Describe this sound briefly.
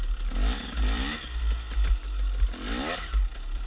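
KTM enduro dirt bike engine revving up and down over and over as the throttle is worked, with a constant low wind rumble on the bike-mounted microphone.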